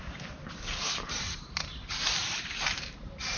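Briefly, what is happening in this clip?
Aerosol spray paint can hissing as paint is sprayed.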